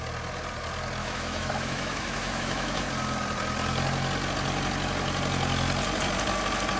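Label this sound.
backhoe loader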